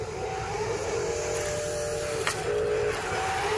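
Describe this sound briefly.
Electric drive and arm motors of a Huina 583 radio-controlled wheel loader whining on and off as it moves, the whine rising and falling in pitch.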